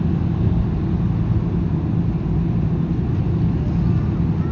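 High-speed passenger ferry Asean Raider II running at speed, its engines making a steady, even low drone with rumble.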